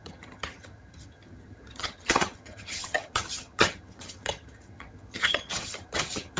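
A deck of oracle cards shuffled by hand: bursts of quick card clicks and slaps, starting about two seconds in, pausing briefly around the middle, then picking up again.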